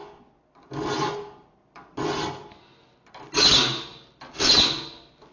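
Saw file rasping across the steel teeth of a crosscut hand saw held in a saw vise: about five strokes roughly a second apart. The later strokes are louder, with a high-pitched screeching that is the sign of a file going dull or of the saw plate vibrating where the vise does not grip it firmly.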